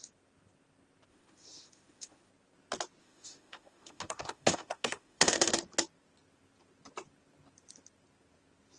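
Typing on a computer keyboard: a quick run of keystrokes, densest from about three to six seconds in, then a few single taps.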